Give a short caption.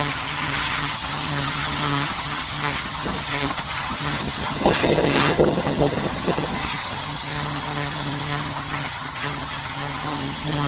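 Pressure washer running.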